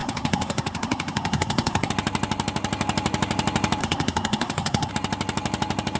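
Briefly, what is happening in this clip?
A fishing boat's engine running steadily under way, a fast even pulse that holds unchanged throughout.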